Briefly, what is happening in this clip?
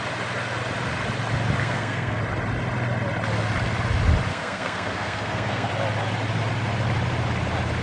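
Steady rush of splashing water from a floating pond aerator.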